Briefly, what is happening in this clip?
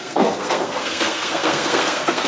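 Braised pork belly and its sauce poured from a steel pot into a steel basin, a steady splashing of liquid and meat.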